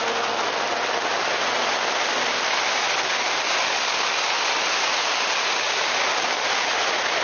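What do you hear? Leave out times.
Steady rushing wind noise on an Easyglider RC model glider's onboard camera in flight, with a faint steady hum in the first part.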